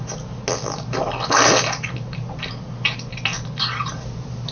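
A child's breathy mouth noises close to the microphone, a few short puffs and hisses, the loudest about one and a half seconds in, over a low steady hum.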